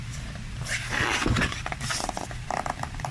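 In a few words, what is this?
book page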